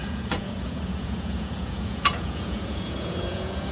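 Small clicks from hand tools and the panel's metal cover plate being handled: a faint click about half a second in and a sharper one a little past two seconds, over a steady low hum.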